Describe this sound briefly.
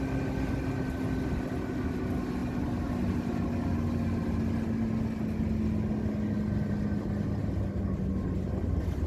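M3A1 half-track's White six-cylinder gasoline engine and drivetrain running as the vehicle is driven.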